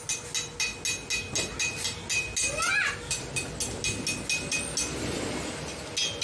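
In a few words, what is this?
hammer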